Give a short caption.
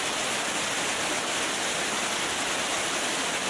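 Nikai Falls, a 20 m two-tier waterfall, falling with a steady, unbroken rush of water.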